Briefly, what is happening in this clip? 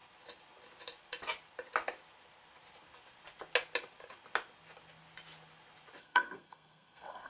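Plywood parts being handled on a workbench: scattered light knocks and taps of wood on wood, and scraping rubs as plywood arms slide against a plywood box side.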